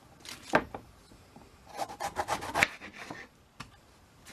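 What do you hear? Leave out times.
Kitchen knife cutting an onion on a wooden cutting board: repeated slicing strokes through the onion that end on the board, coming in runs with short pauses between.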